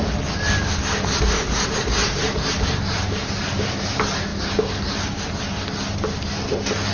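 A cloth wiping marker writing off a whiteboard: faint, repeated rubbing strokes.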